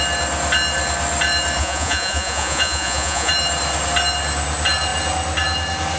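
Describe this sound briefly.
Metrolink diesel passenger locomotive running under power as the train moves through the station: a steady low engine drone with a whine that rises slowly in pitch.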